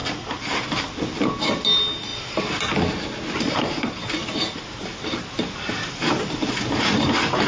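Hands fitting the deck belt onto the pulleys of a Cub Cadet Ultima ZT2 zero-turn mower deck while pulling the idler pulley against its spring: scattered knocks and clinks of metal parts and the rubber belt rubbing over the pulleys. There is a brief high ring about one and a half seconds in, and denser rubbing and knocking near the end.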